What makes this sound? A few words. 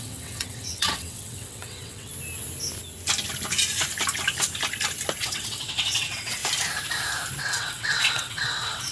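birds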